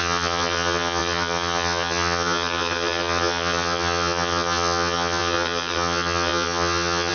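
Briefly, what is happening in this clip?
Kobalt 6-amp orbital one-handed reciprocating saw running hard with a Milwaukee blade, cutting through a block of old, dry glued-up 2x4s: a steady motor whine with blade chatter.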